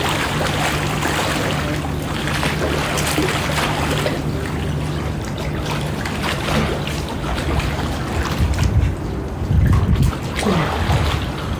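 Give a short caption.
Swimming-pool water sloshing and splashing as people wade and a swimmer moves through it, over a steady low hum.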